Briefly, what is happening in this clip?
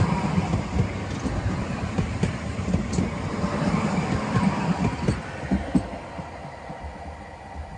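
Articulated tram passing at close range: its drive hums steadily while the steel wheels rumble and knock on the rails.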